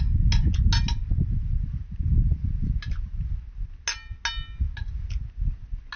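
Metal spoon clinking and scraping against a plate, several sharp clicks, two of them about halfway through ringing on briefly like struck metal, over a steady low rumble.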